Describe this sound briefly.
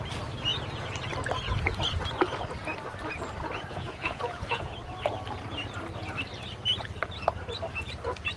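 Many ducklings peeping constantly, with small splashes and dabbling as they swim in a shallow plastic tub of water.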